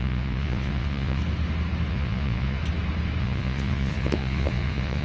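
Steady low hum and rush inside an airliner cabin as the jet taxis: idling engines and the air-conditioning, with a few faint clicks in the second half.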